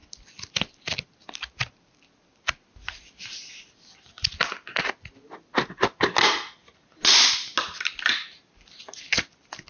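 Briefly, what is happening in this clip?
Scattered sharp clicks and sticky snaps from hands stretching slime and handling small plastic tubs.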